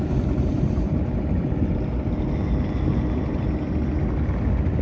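Yamaha FZS V3 motorcycle riding: the engine runs steadily under a heavy, even rumble of wind on the microphone.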